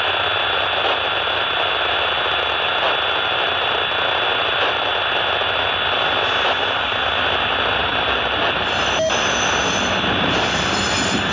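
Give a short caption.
Amtrak GE P42DC diesel locomotives running past at close range.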